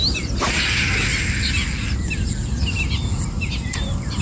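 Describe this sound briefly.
Small birds chirping and twittering over a steady low rumble of wind.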